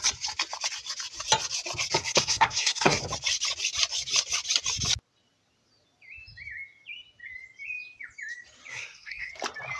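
Sandpaper rubbed in quick back-and-forth strokes on a painted BMX fork during wet sanding, stopping abruptly about four and a half seconds in. After a short pause a bird chirps a series of short falling notes, with some water sloshing near the end.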